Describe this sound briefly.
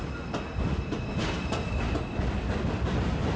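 R142 subway train pulling out of the station.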